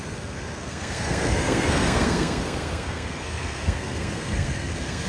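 Ocean surf breaking and washing up the beach, with wind rumbling on the microphone; the wash swells louder about one and a half seconds in, then eases.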